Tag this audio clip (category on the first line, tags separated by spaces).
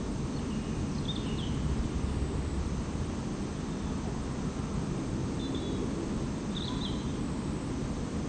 Soundscapes > Nature
data-to-sound soundscape sound-installation field-recording raspberry-pi weather-data alice-holt-forest Dendrophone modified-soundscape phenological-recording artistic-intervention natural-soundscape nature